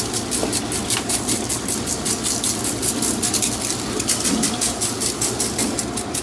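Dry barbecue rub shaken from a shaker bottle onto raw ribs: a fast, steady pattering rattle of granules through the shaker lid and onto the meat.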